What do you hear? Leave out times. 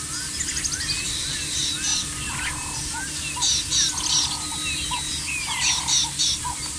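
Several small wild birds chirping and whistling, many short overlapping calls.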